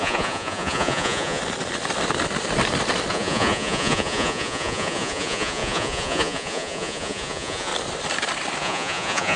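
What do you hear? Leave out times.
Snowfeet mini skis scraping and sliding over hard-packed, icy snow, a continuous rough grinding noise full of small crackles and clicks from the ice chunks.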